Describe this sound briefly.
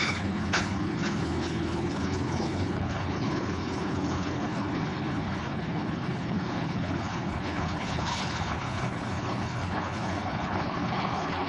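Street traffic: a steady low engine rumble from motor vehicles running and passing on the road.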